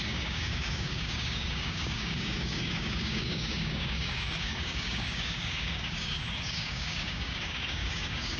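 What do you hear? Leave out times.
A huge flock of small birds flying overhead, their many calls merging into a steady, dense din, over a steady low rumble.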